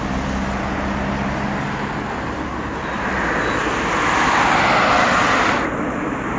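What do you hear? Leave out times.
Road traffic: cars driving past on the road, tyre and engine noise swelling and fading.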